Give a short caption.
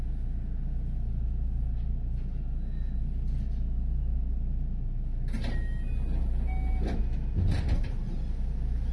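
JR West 223 series electric train standing at a station with a steady low hum, heard from the driver's cab.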